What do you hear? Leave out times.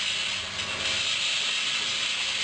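A 10 kg drum coffee roaster running with a steady motor hum. Roasted coffee beans rattle as they tumble in the drum and pour out of the discharge into a cardboard box.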